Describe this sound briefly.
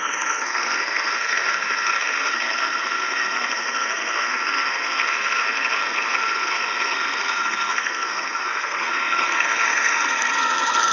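Small electric spinning wheel running, its motor and whirling flyer and bobbin making a steady whirr with a constant high whine, as sheep's wool is spun into yarn.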